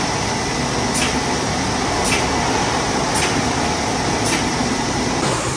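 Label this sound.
polishing machine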